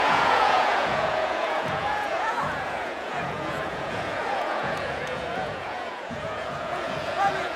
Soundscapes > Urban
CLUB ATLETICO BELGRANO - CAB - GOL
CLUB ATLETICO BELGRANO VS BOCA. FECHA 12/04/2025. GOL. GRABADO CON RODE NT5 EN CONFIGURACION ORTF Y SOUNDDEVICES MIXPRE3 -------------------------------------------------------------------------------------------------------------- Club Atletico Belgrano vs. Boca Juniors. Date: April 12, 2025. Goal scored. Recorded with a Rode NT5 in the Ortf configuration and SoundDevices MixPre3.
ALBERDI, CAB, CELESTE, CLUB-ATLETICO-BELGRANO, CORDOBA, GOAL, GOL, PIRATAS, PIRATE, PIRATE-OF-ALBERDI, SOCCER, STADIUM